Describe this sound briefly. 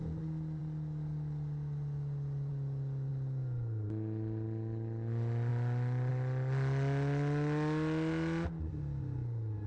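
Polaris Slingshot's four-cylinder engine pulling through the gears.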